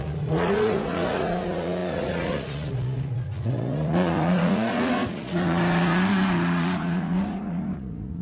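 Off-road race pickup's engine running hard, its pitch rising and falling several times, then holding steady over the last few seconds.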